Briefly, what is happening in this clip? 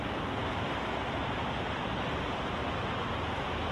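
Steady rush of expressway traffic: cars, buses and heavy trucks passing at speed, a continuous mix of tyre and engine noise.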